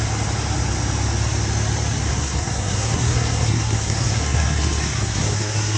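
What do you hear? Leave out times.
A car engine idling steadily with a low hum.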